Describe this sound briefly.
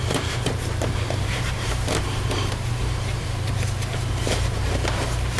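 Handling noises from a rubber buckle overshoe being pulled on over a work boot: scattered sharp clicks and short rubbing and rustling sounds as the rubber is worked and its metal buckle clasps are handled, over a steady low hum.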